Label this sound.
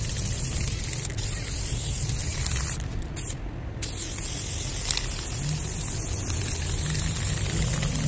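spray can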